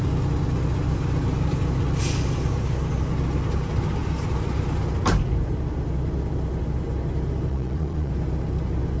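A semi truck's diesel engine idling steadily, with a short hiss about two seconds in and a single sharp knock about five seconds in.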